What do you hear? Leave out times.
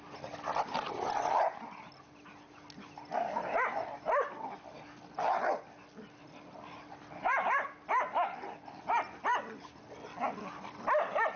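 Dogs barking and yipping during rough play: short, high barks and yips, several in quick succession at a time, repeated over and over.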